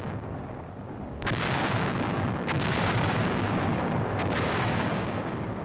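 Heavy artillery fire: four sharp booms a second or two apart, each trailing into a long rumble, with the rumble of an earlier blast dying away at the start.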